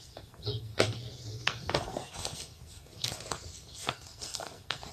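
Sheets of paper rustling and being creased by hand during folding: faint, irregular crinkles and soft taps. A brief low hum comes in about half a second in.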